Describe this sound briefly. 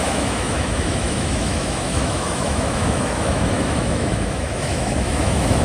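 Sea waves washing steadily against a breakwater, with wind rumbling on the microphone.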